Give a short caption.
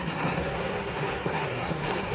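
Heavy round load dragged along a paved road by a pair of yoked bullocks, a steady grinding scrape with a low rumble.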